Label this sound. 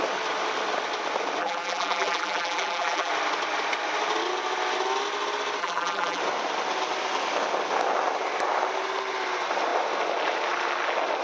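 snowmobile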